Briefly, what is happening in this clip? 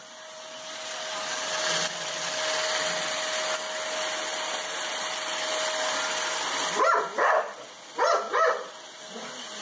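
A dog barks sharply at a running upright vacuum cleaner.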